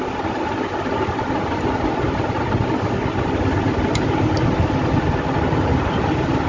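Steady engine-like hum of an idling motor in the background, with two faint clicks a little past halfway.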